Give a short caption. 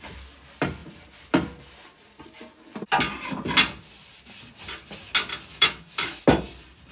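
A terry-cloth rag rubbing and wiping over metal motorcycle parts in irregular strokes, with scattered clicks and knocks as the parts are handled.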